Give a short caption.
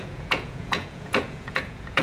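Wooden pestle pounding fruit, chilli and spices in a wooden mortar.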